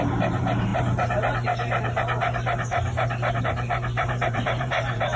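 Boston Terrier panting hard with her tongue out: rapid, even breaths, several a second, kept up without a break.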